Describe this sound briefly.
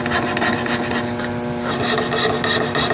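Hand checkering tool scraping in short, rapid strokes along the checkering lines of a walnut gunstock.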